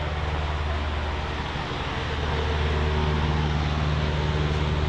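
Large electric shop fan running with a steady low hum and a rush of air.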